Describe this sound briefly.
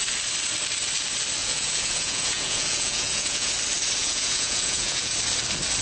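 Welding in progress: a steady hiss that holds at an even level without a break.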